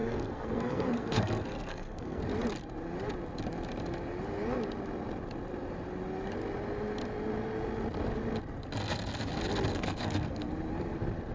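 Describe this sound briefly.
Arrma Mojave 6s RC truck's brushless motor whining, its pitch rising and falling with the throttle, with repeated knocks as the truck bounces over rough ground and the tyres scraping on dirt.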